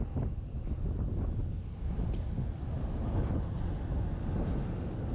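Strong wind buffeting the microphone, over surf breaking on the rocks.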